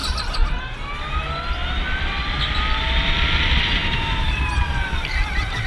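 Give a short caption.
Electric go-karts lapping an indoor track.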